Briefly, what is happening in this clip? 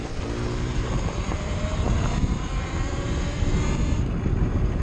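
Single-cylinder four-stroke 400 cc engine of a KTM 400 EXC enduro motorcycle running on a trail ride, its pitch rising and falling repeatedly as the throttle is opened and closed.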